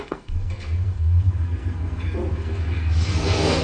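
Lift car travelling: a steady low hum and rumble, after a couple of sharp clicks at the start, with a hiss building near the end.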